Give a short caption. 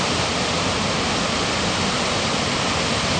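A small waterfall cascading between rocks.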